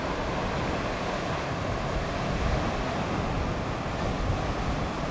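Ocean surf washing along a rocky shore, mixed with wind buffeting the microphone: a steady, even rush of noise.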